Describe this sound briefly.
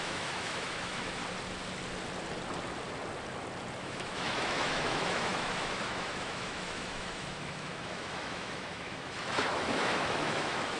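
Small ocean waves breaking just offshore and washing up over the sand around two rocks: a steady rush of surf that swells louder several times as each wave comes in.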